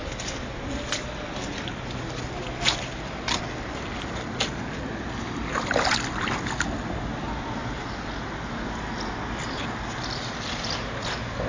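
Fast-flowing Elbe floodwater: a steady rushing wash. About five and a half seconds in, a hand dipped into the water gives a short burst of splashing.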